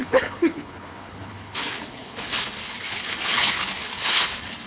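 Rustling and crinkling of plastic bags and packed belongings being handled, in a run of bursts over the last three seconds, the loudest near the end.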